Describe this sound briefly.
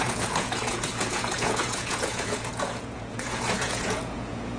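Liquid precast modifier poured from a plastic jug into a bucket.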